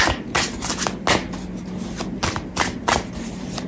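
A tarot deck being shuffled by hand: an irregular string of sharp card snaps and slaps, the two loudest near the start and about a second in.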